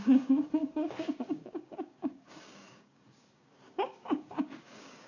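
A woman laughing: a long wavering peal, then a few short bursts of laughter about three and a half seconds in, with breathy exhales between.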